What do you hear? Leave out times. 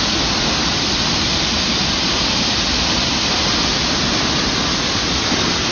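Steady, unbroken rush of water falling at a large waterfall.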